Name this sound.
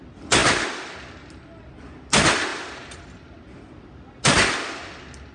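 carbine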